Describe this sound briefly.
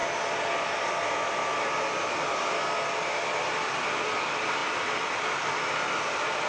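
Blown-film extrusion machine running, with a loud, steady rush of air from the blower that feeds its cooling air ring through flexible hoses. A few faint steady hum tones sit under the air noise.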